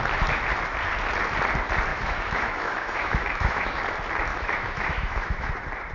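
Audience applauding in a hall: many hands clapping steadily, easing off slightly near the end.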